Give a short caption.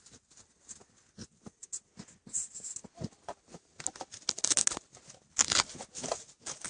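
Dog snuffling with its nose in the snow.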